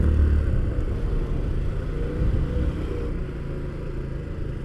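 1985 Honda Elite 150 Deluxe (CH150) scooter's single-cylinder four-stroke engine running as the scooter rolls along at low speed. It eases off and gets quieter over the last couple of seconds.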